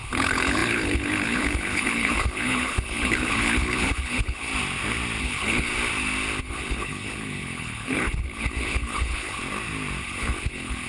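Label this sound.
dirt bike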